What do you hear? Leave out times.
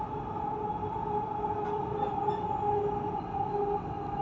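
Dubai Metro train running at speed, heard from inside the carriage: steady running noise with a held whine over it.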